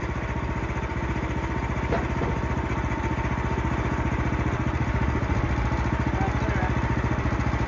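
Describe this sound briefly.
Bandsaw mill's Kohler gas engine running at speed while its band blade cuts through a live oak log.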